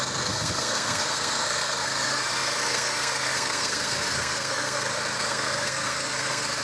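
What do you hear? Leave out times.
Small petrol engine of a walk-behind fodder reaper running steadily under load as its cutter bar mows through dry fodder stalks.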